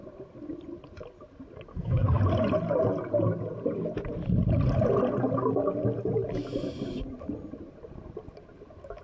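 Scuba diver breathing underwater through a regulator: two long bursts of exhaled bubbles rumbling and gurgling, then a short hiss of inhaled air from the regulator a little past the middle.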